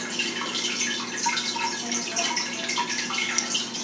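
Marker drawing strokes: irregular short scratching with brief squeaks, over a faint steady hum.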